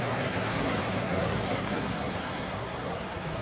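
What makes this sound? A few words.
ocean waves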